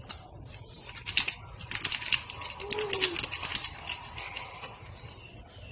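Eggs being cracked and their shells broken open over a plastic mixing bowl: a run of light clicks and crackles.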